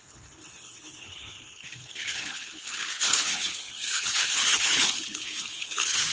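Sardines, onions and misua noodles sizzling and crackling in a hot wok, faint at first and much louder from about two seconds in as the noodles go into the steaming pan.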